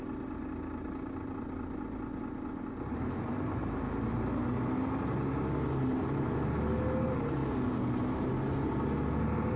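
Mercedes-Benz O530G Citaro articulated bus's diesel engine idling steadily, then about two and a half seconds in it grows louder as the bus pulls away and accelerates. A whine rises in pitch twice as it gathers speed.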